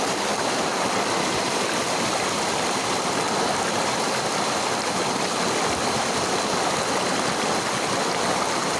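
Stream water rushing steadily over rocks.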